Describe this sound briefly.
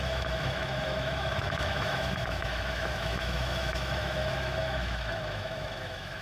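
Quad bike (ATV) engine running at a steady pace across rough, muddy ground, with frequent sharp clicks and knocks of flung mud and stones striking the machine.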